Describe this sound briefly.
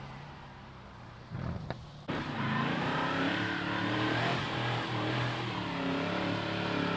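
Car engines held at high revs during burnouts, the tyres spinning and squealing on the asphalt.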